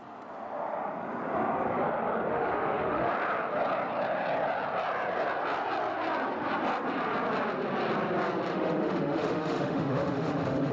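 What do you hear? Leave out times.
Boeing F/A-18F Super Hornet's twin jet engines at high power overhead.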